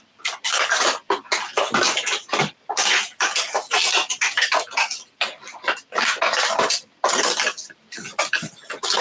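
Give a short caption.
Small hard-plastic doll accessories and their wrapping being handled by hand: irregular crinkling, rustling and light clicking in short bursts, with brief pauses between them.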